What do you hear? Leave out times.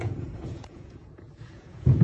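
Nut being turned by hand onto the threaded bolt of an upright piano's action bracket: faint, scattered metal clicks and rubbing.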